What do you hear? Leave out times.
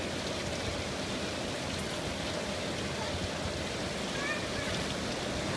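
Steady rush of running and splashing water from water-park slides and pools.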